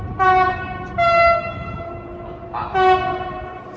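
Train horn sounding three short blasts, the second a little lower in pitch and the third about two seconds later.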